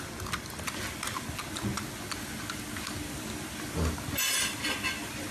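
A basenji crunching a raw carrot: irregular sharp crunches and clicks, with a short, louder noisy burst about three-quarters through.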